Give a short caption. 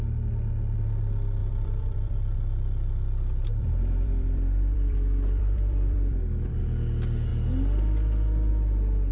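Wheel loader's engine and hydraulics heard from inside the cab, running steadily with a low rumble and revving up and down in repeated swells as the loader works a round-bale grab.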